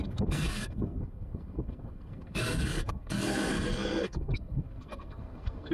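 Small model aircraft engine being turned over by hand at the propeller: scattered clicks, then two short rough hissing bursts around the middle, each under a second long.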